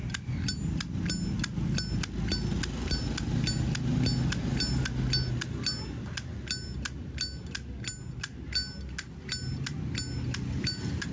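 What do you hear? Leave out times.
A Zippo windproof lighter's hinged lid flipped open and snapped shut over and over.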